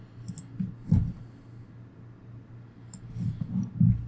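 A few computer mouse clicks, the loudest about a second in and another near the end, over a faint steady low hum.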